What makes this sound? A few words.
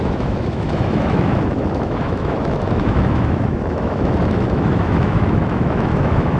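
wind noise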